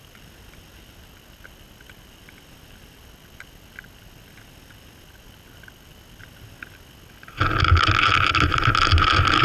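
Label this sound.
deer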